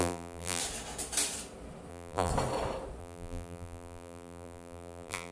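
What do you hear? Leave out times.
Metal teaspoon clinking and scraping against a glass jar and a stainless-steel saucepan while dried lime flowers are spooned into the pan.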